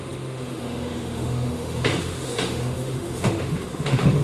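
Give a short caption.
JCB backhoe loader's diesel engine running steadily while the backhoe arm digs in wet mud.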